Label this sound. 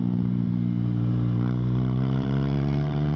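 motorcycle engine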